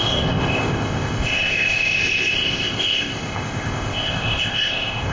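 Street traffic rumbling, with vehicle horns honking: one long honk about one and a half seconds in and a shorter one about a second after it.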